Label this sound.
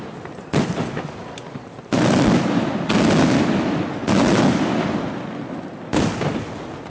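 fireworks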